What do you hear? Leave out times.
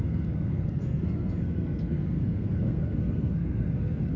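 Steady rumbling roar inside the cabin of a Boeing 737-800 airliner.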